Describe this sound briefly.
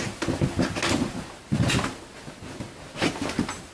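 Irregular footsteps and small knocks on a hardwood floor as people walk through rooms.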